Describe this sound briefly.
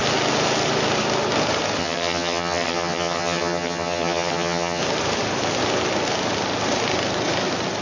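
Belt-driven cotton-fluffing (carding) machine running.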